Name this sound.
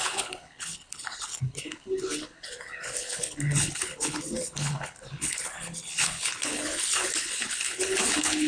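paper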